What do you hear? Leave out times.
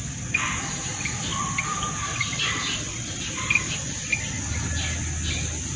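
Outdoor ambience: a steady, high insect trilling, like crickets, with short bird chirps scattered throughout.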